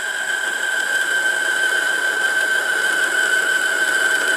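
MN-80 lathe boring out the internal bore of a metal collet chuck with a boring bar: steady running and cutting noise with a high, steady whine over it.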